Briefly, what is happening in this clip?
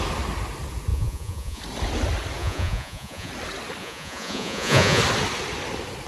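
Sea waves breaking on the shore.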